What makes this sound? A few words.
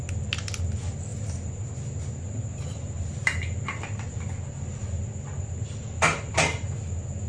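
pepper grinder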